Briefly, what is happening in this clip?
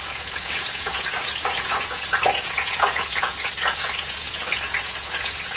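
Crinkle-cut French fries poured from a bag into a wire deep-fryer basket, many small clatters against the mesh over a steady hiss from the fryer's hot oil.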